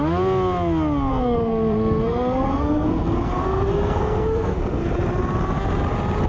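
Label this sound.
motorcycle engine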